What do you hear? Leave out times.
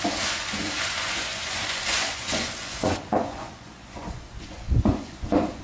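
Steak mince sizzling in a frying pan.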